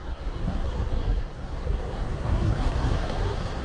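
Motorcycle running at riding speed, a steady, loud rush of engine and road noise with traffic around it.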